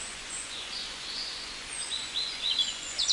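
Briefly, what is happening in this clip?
Small birds chirping and twittering: many short, high calls and quick trills overlapping, some sliding in pitch, over a faint steady hiss.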